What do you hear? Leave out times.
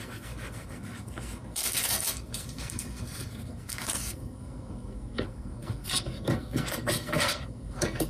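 Handling sounds from unpacking a flat squeeze mop.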